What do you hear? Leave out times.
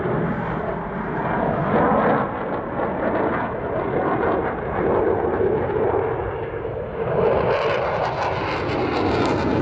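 Fighter jet flying overhead, its engine noise loud and continuous.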